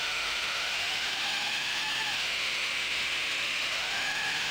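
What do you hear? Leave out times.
Onboard sound of a radio-controlled model airplane in flight: the motor and propeller drone steadily under rushing wind noise.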